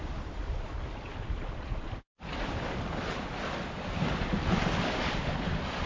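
Wind buffeting the microphone over the wash of waves along the hull of a sailboat under sail. A brief dropout comes about one and a half seconds in, and after it the wind noise is louder and gustier.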